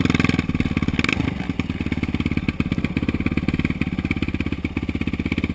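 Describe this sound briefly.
Sport quad (ATV) engine heard from the rider's seat, idling and blipped a few times.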